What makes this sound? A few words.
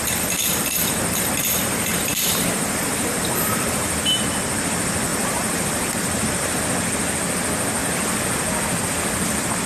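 metal chain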